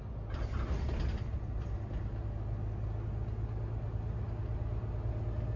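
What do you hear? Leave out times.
Volvo B9TL double-decker bus under way, heard from the upper deck.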